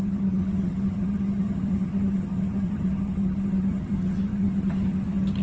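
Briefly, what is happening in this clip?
Steady machine hum holding one constant low tone.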